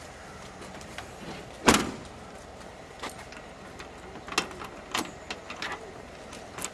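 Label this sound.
car tailgate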